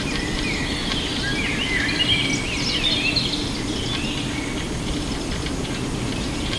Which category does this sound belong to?
Soundscapes > Nature